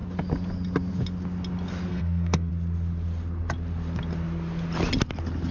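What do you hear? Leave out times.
Small Yamaha outboard motor running, pushing an inflatable boat along.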